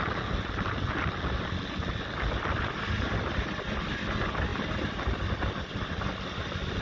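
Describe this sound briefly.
Motorbike engine running while riding, mixed with wind buffeting the microphone.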